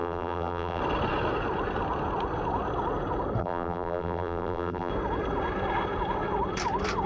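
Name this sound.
siren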